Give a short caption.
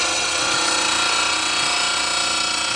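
Bradley blade sharpener's grinding wheel grinding the edge of a steel lawn mower blade: a loud, steady grinding of metal on the abrasive wheel over the motor's hum.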